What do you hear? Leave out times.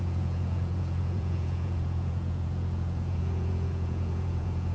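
Cessna 172's piston engine and propeller droning steadily, heard inside the cockpit, throttled back for the landing approach.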